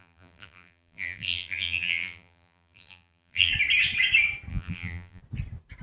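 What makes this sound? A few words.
bulbul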